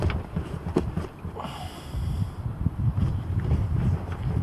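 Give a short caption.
Hands working in an angler's bait tray: scattered light clicks and knocks over an uneven low rumble.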